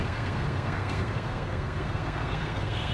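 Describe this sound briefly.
Steady low rumble of city traffic.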